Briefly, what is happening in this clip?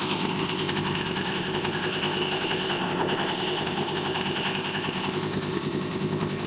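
Kawasaki KLE 500's parallel-twin engine idling steadily after its carburettors have been cleaned.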